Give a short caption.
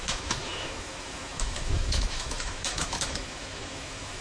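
Computer keyboard typing: irregular runs of keystroke clicks with short pauses between words, over a steady hiss.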